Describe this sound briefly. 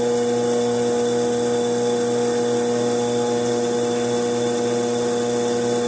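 Electric potter's wheel motor running with a steady hum.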